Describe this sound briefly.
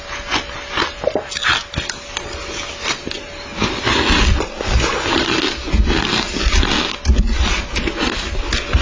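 Ice being crunched and chewed, mouthful after mouthful of crushed ice coated in matcha powder, a dense run of crackling bites that goes on without a break.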